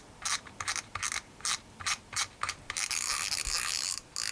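Front drag knob of a spinning fishing reel being unscrewed by hand, its clicker ratcheting in short runs of clicks. About three seconds in the clicks merge into a faster continuous run. The drag is being backed off so the spool can come off.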